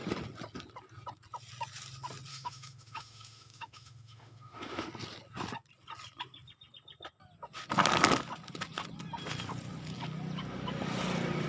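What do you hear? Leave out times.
Backyard chickens clucking in short calls.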